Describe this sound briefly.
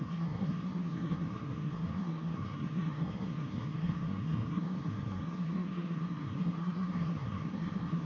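Steady background hum and hiss, with a low drone and a fainter higher steady tone, unchanging and with no other sound.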